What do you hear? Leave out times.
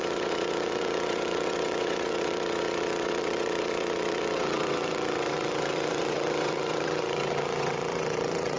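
Petrol-engine-driven high-pressure diving-air compressor running steadily, with the engine at full throttle.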